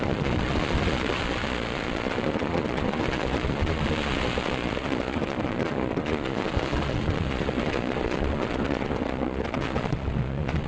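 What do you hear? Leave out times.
Fireworks display of ground fountains and aerial shells going off without pause, a dense, continuous crackle of bangs.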